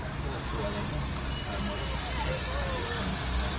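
Car engine and road noise heard from inside a slowly moving car, a steady low rumble, with faint voices in the background.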